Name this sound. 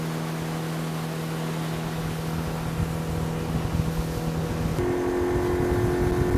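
boat motor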